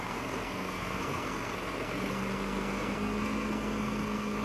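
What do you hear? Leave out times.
Heavy diesel engine of earthmoving machinery running steadily.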